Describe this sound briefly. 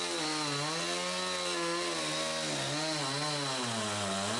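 Chainsaw running hard as it cuts down through the cabin's stacked logs.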